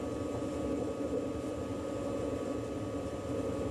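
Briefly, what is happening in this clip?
Steady running noise of an ICE high-speed electric train heard inside the driver's cab, with constant electric hums over a rumbling undertone.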